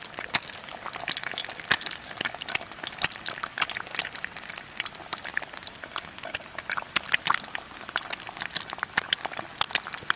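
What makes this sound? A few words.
frying egg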